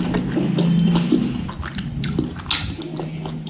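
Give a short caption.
Chewing of fatty smoked pork curry and rice.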